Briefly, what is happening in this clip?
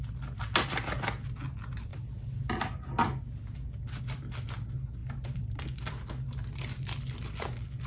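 Plastic shrink-wrap being torn and peeled off a Blu-ray case, in irregular crinkling and tearing bursts. A few sharp clicks stand out.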